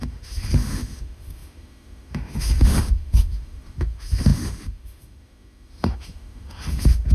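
Cross-stitch thread being drawn through 25-count evenweave fabric, stitch after stitch: a soft swish every second or two, with a few light clicks between.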